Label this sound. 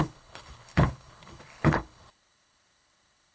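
footsteps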